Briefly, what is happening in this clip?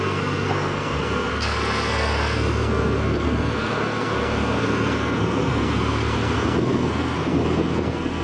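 Kato mobile crane's diesel engine running close by, its engine speed stepping up and down a couple of times.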